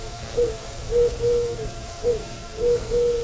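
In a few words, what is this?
pigeon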